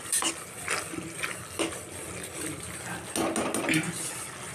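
Metal spoon stirring thick gravy in a kadhai, with scattered clinks and scrapes against the pan.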